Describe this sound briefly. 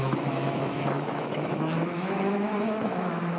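Competition car's engine revving up and down over and over, rising in pitch under acceleration and dropping off under braking, as it is driven hard through a tight timed course.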